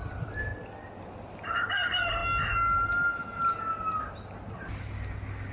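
A rooster crowing once: a single long call that starts a little under one and a half seconds in and lasts about two and a half seconds, dipping slightly in pitch as it ends.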